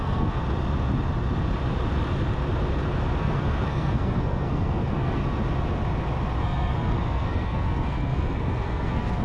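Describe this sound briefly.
Steady road noise of a motorcycle on the move: wind rushing over the microphone, with the engine running underneath at an even speed.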